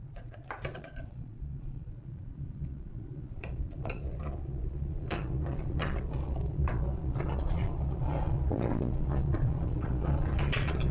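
Irregular clicks, knocks and clatter of hard plastic and metal copier parts being handled and unscrewed as a drum cleaning unit is taken apart, busier in the second half. Under them runs a steady low hum that grows louder.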